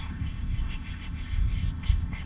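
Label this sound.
animal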